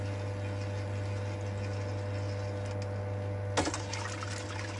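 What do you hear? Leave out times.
Stand mixer motor running steadily, its wire whisk beating egg whites in a stainless steel bowl toward a foam.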